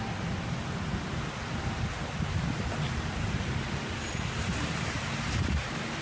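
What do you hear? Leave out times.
Road traffic driving through floodwater: tyres hissing and splashing through standing water on the street.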